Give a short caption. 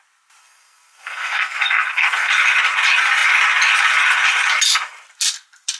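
Metal parts of a hand-cranked aluminium meat grinder clinking and scraping as the ring nut, perforated cutting plate and knife are taken off and set down on a plate of minced cucumber.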